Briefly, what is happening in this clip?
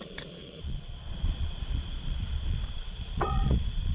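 Crickets trilling steadily.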